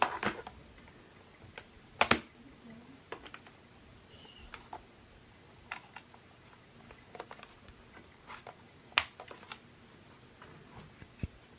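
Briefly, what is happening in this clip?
Irregular clicks and light knocks as a portable external hard drive and its USB cable are handled, plugged in and set down on a table.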